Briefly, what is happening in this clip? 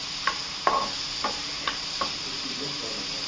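A spatula scraping and tapping against a non-stick frying pan as chopped onions are stirred, with about six sharp taps, under a steady sizzle of the onions frying.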